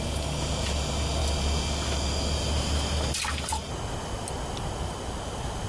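A steady low hum, broken about three seconds in by a quick cluster of two or three sharp clicks; the hum stops just after them.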